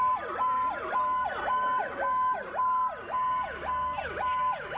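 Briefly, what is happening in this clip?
Fire truck sirens sounding together: a fast, repeating downward-sweeping yelp overlaid with slower rising-and-falling wails.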